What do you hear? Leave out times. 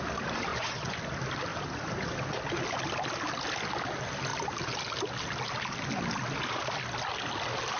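Muddy creek water running and splashing as soldiers in ghillie suits crawl through it, with scattered sharper splashes.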